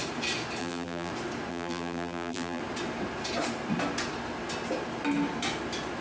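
Stainless-steel cups and chains hanging from a puppy play frame clinking and knocking irregularly as puppies paw and bite at them, with a short squeak about five seconds in.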